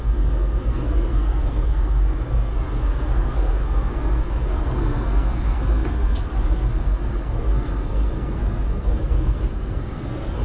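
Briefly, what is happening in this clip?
Wind and road rumble on a GoPro's microphone on a moving bicycle: a steady low rumble, with a few sharp clicks scattered through.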